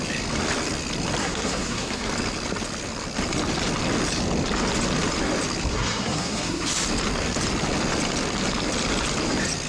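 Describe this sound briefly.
Full-suspension mountain bike (a Giant Reign 29) riding fast down a dirt trail. Wind rushes over a chest-mounted action-camera microphone, the tyres rumble and the bike rattles.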